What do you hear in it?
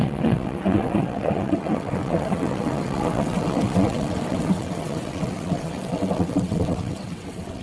Loud Thunderclap
A loud & sharp pow followed by rumbling rolling thunder. I love these stormy days in Alabama.
field-recording, lightning, nature, rain, roll-of-thunder, storm, thunder, Thunderclap, thunder-crack, Thunder-roll, thunder-storm, thunderstorm, weather